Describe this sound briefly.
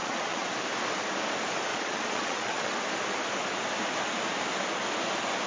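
Creek water rushing steadily over boulders in a series of small cascades.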